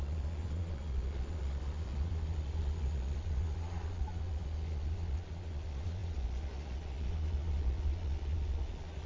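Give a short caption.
Steady low rumble of a truck's engine and tyres on the road, heard inside the cab while driving along at a constant speed.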